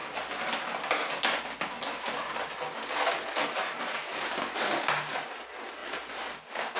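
Inflated 260 latex twisting balloons squeaking and rubbing against each other as they are pinched and twisted into a flower, an irregular run of squeaks and scrapes.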